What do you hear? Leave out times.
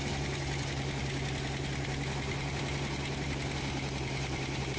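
Eicher 242 tractor's diesel engine running steadily under load, driving a wheat thresher through its PTO shaft and belt, together with the thresher's spinning drum as wheat straw is fed in. A loud, even, low mechanical drone that does not change.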